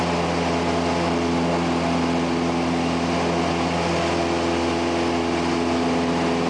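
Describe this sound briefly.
Piper Cherokee Warrior II's four-cylinder Lycoming engine and propeller running steadily in the climb after take-off, heard inside the cabin as an even drone with a rushing airflow noise.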